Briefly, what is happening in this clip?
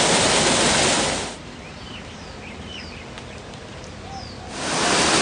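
Rushing water from a full reservoir overflowing down its dam and concrete spillway channels, in three loud stretches that cut in and out suddenly. Between them is a quieter outdoor hush with a few faint bird chirps.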